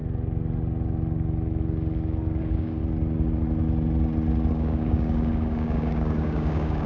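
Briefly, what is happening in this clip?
Car on the road.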